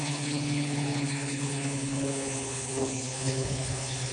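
Chainsaw engine running steadily at a distance, its pitch sagging a little about halfway through.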